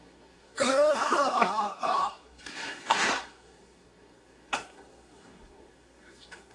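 A man coughing and clearing his throat loudly: a long hacking bout about half a second in and a shorter one a little later. A single sharp click follows, about four and a half seconds in.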